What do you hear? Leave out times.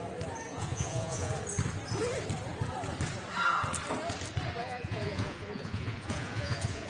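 Basketballs bouncing on a hardwood gym floor, many dribbles in quick succession, with people talking throughout.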